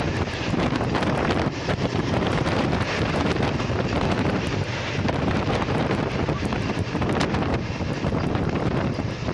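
Wind buffeting the microphone at the open window of a moving passenger train: a loud, steady rush, with the train's running noise beneath it.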